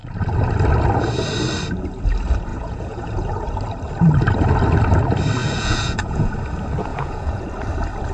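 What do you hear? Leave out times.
Muffled, rushing water noise heard underwater, with several brief louder gurgling bursts of bubbles.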